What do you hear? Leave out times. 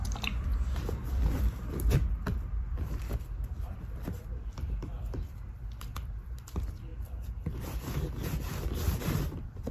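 Hands kneading and pulling sticky homemade slime off the fingers, making irregular small clicks.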